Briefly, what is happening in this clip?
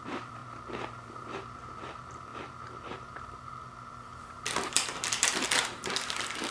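Close-up crunching and chewing of peanut butter sandwich crackers, in scattered short crunches.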